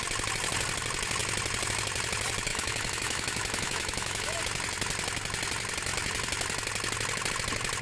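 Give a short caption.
Engine of a site concrete mixer running steadily with a rapid, even knocking beat.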